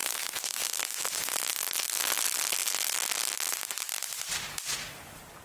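Funke Silber Meteoriten, small Category 1 ground fireworks, several burning together on the ground and crackling densely over a hiss of sparks. The crackle thins out and fades away about four and a half seconds in.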